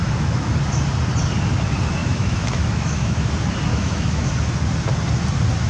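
Steady low outdoor rumble with an even hiss above it, cutting out for an instant at the very start. There are a few faint short high chirps in the middle.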